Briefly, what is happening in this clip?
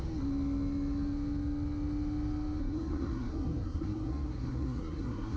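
Honda CB300R's 286 cc single-cylinder DOHC engine heard from the rider's seat while riding.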